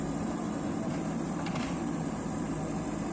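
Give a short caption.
JCB 3DX backhoe loader's diesel engine running steadily under load while the stuck machine works its hydraulic backhoe arm against the mud to lever itself free.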